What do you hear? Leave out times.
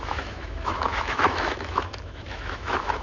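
Soft, irregular crinkling and squishing of a latex face mask being pressed into place, over a low steady rumble.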